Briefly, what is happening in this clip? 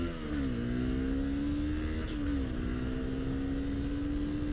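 Honda CBR250R's 250 cc single-cylinder DOHC engine under full-throttle acceleration.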